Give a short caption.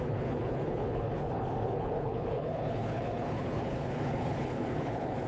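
Jet engine and airflow noise heard inside an F/A-18 Hornet's cockpit during formation flight: a loud, steady, dense rush, heaviest in the low and middle range.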